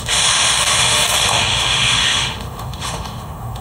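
A long breath blown out into a thin plastic bag held over the mouth, with the bag crinkling. It lasts about two seconds, then fades to faint rustling.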